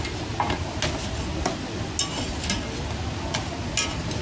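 Light, irregular clicks and taps of cooking utensils working at a pan or griddle, about nine in a few seconds, over a steady low background noise.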